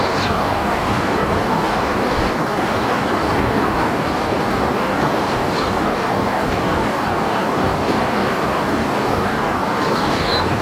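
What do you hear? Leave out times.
Water running steadily, a continuous babbling rush.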